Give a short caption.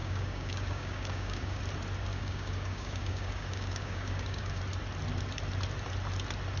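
Steady rain falling, an even hiss with scattered drops ticking close by, over a steady low hum. A few sharper knocks stand out.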